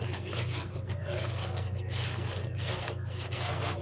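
A cat scratching and pawing at a plastic water container and a piece of cardboard beside it: a faint run of irregular scraping and rustling strokes over a steady low hum. The owner takes it as the cat fussing because her water is not filled to the top.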